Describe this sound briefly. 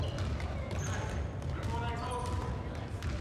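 Basketball bouncing on a hardwood gym floor with repeated sharp hits, along with short high sneaker squeaks and spectators' voices in a large gym.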